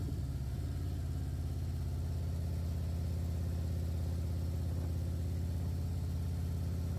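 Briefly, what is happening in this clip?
Harley-Davidson touring motorcycle's V-twin engine running steadily at road speed, heard from the bike itself, its pitch drifting slightly up and down through the curves.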